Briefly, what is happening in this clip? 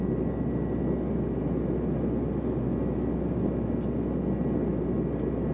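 Steady cabin noise inside a Bombardier CRJ700 jet in flight: the dense rush and drone of the airliner.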